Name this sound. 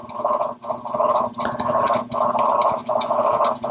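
paintbrush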